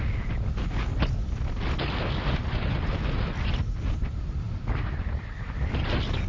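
Strong wind buffeting the microphone aboard a sailboat under sail, a constant heavy rumble, with surges of rushing, hissing water and spray that come and go every second or two.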